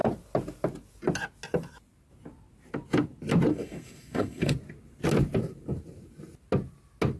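A plastic toy figure's boots tapped step by step on a dollhouse floor and stairs, making footsteps: a run of short, irregular knocks, about two a second.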